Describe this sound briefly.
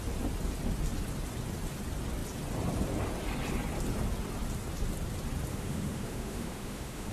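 Steady rain with rolling thunder.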